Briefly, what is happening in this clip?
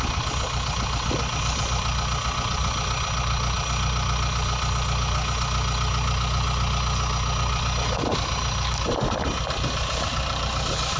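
Kubota DC60 combine harvester's diesel engine idling steadily with the machine stopped.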